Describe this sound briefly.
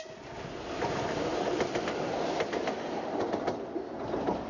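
TEP70BS diesel passenger locomotive running light past, its V16 diesel engine and wheels growing louder as it approaches.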